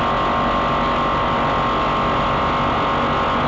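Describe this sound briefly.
Pellet production machinery running loudly and steadily.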